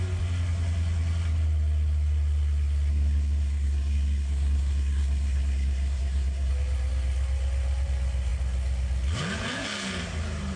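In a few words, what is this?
car engine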